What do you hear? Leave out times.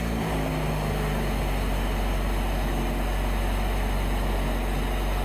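A 1992 Honda Civic's four-cylinder engine is started from inside the cabin.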